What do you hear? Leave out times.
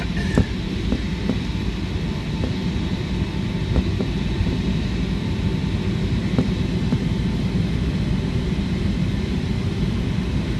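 Steady low rumble inside the cabin of a Boeing 757 taxiing after landing, from its idling engines and cabin air.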